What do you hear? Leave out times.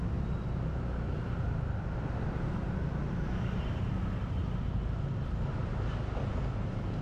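Steady motor traffic noise: vehicle engines running, a continuous low rumble that does not let up.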